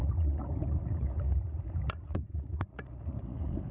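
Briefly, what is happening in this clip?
Muffled underwater rumble of churning water against a submerged camera, rising and falling unevenly, with a few faint clicks.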